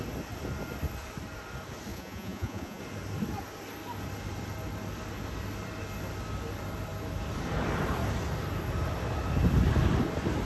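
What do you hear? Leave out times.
Distant jet engine noise of a Japan Airlines Airbus A350 (Rolls-Royce Trent XWB turbofans) landing, a steady low rumble with wind gusts on the microphone.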